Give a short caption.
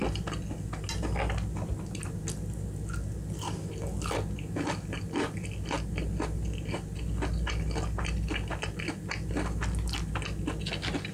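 Close-up crunching and chewing of crispy-battered Popeyes fried chicken nuggets: irregular crackling bites.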